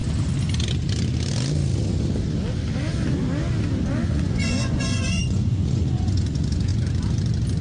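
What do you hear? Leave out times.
A slow column of many motorcycles riding past, their engines rumbling steadily with revs rising and falling.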